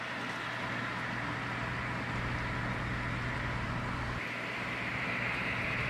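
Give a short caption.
Steady outdoor background noise: a hiss with a low hum under it, like a vehicle running nearby.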